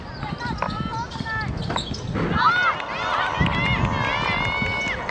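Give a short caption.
Women footballers shouting and calling to each other during play, with the ball being kicked now and then.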